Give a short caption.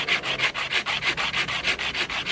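Folding pruning saw cutting through a dead spruce limb close to the trunk, in quick, even back-and-forth strokes.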